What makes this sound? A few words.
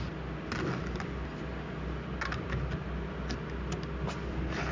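magnetic balls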